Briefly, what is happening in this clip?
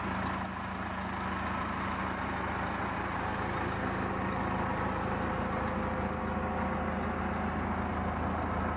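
A city bus idling at a stop with a steady low engine hum.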